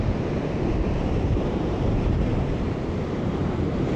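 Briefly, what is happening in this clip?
Ocean surf breaking and washing up a sand beach, with wind buffeting the microphone in a low, uneven rumble.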